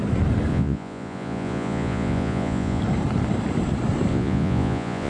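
Jet airliner noise on an airport apron: a steady rush with a thin, high whine held throughout.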